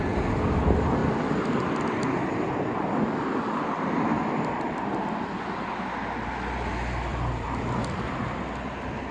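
Road traffic going by: a steady wash of street noise, with a low rumble that swells and fades about six to eight seconds in as a vehicle passes.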